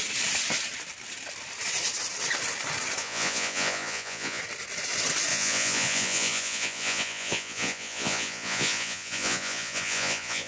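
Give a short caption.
Aluminium foil crinkling and crumpling as hands fold it over and press it down into a wrapped parcel: a continuous crackling rustle that swells and eases as the foil is worked.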